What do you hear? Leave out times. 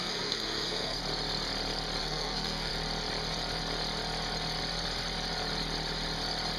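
British Seagull 102 two-stroke outboard motor running steadily in a test barrel, its propeller churning the water.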